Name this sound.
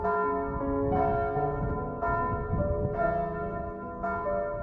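church bell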